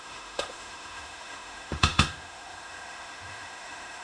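Chicken and vegetables sizzling quietly in a pot, cooking in their own juices with no water added. A light click about half a second in and two sharp knocks about two seconds in.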